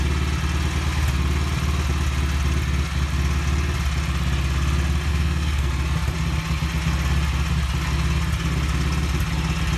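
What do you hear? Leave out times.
A classic motorcycle's pushrod engine idling steadily.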